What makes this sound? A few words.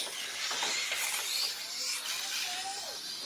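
RC truck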